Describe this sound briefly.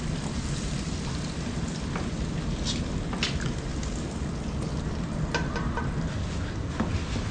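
Scrambled eggs sizzling in butter in a frying pan as they are stirred, with a steady frying hiss.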